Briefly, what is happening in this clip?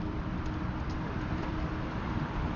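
QLine electric streetcar pulling away.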